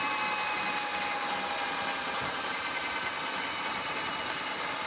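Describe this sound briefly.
Toshiba VCR running a VHS tape backwards, its tape transport whirring with thin tones that slowly fall in pitch.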